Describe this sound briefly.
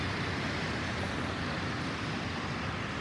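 Jet roar of an Airbus A320-216's CFM56 engines as it climbs past at altitude.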